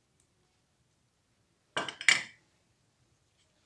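A quick clatter of two or three knocks from a kitchen utensil against a steel pot, about two seconds in.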